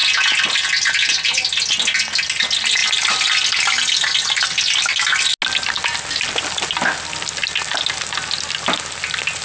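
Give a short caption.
Balls of rice deep-frying in hot oil in a metal wok: a steady sizzle full of crackles.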